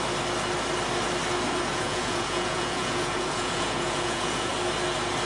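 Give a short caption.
Sawmill shop machinery running steadily, a loud even noise with a constant hum.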